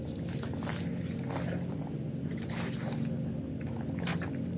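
Scattered scuffs and rustles of people moving over a bat-guano cave floor, over a steady low hum.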